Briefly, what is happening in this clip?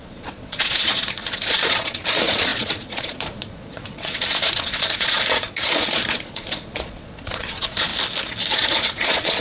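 Foil wrappers of 2019 Bowman baseball card packs crinkling and tearing as the packs are ripped open by hand, in irregular sharp crackles throughout.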